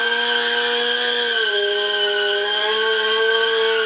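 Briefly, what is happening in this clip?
Kawasaki Z1's inline-four engine held at high revs in a steady drone while the rear wheel spins the bike round in a max turn.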